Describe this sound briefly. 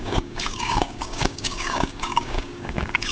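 Ice being crunched and chewed in the mouth, picked up close by a clip-on microphone: an irregular, unbroken run of sharp cracks and crunches.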